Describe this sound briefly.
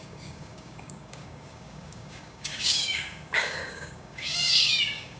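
Cat on catnip meowing.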